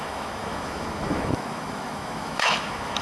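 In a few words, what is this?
softball bat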